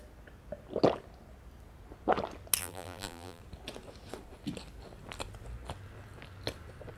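Close-miked eating sounds: two loud gulps of milk about a second in and a second later, then soft chewing of a mouthful of scone with many small wet mouth clicks.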